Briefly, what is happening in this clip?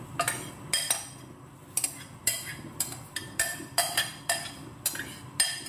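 Metal spoon clinking and scraping against a mixing bowl while the olive and tomato topping is scooped out, in short sharp strikes.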